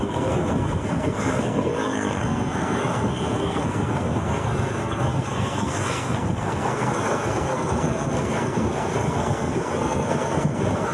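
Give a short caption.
Motorcycle under way: steady engine noise mixed with wind rushing over the microphone.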